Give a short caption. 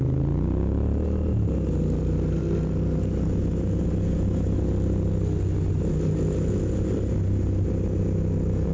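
Yamaha MT-07's 689 cc parallel-twin engine, heard raw without wind noise, idling in stopped traffic.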